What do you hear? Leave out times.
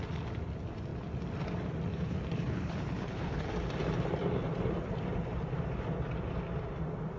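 Automatic car wash heard from inside the truck cab: a steady rushing of water spray and wash machinery.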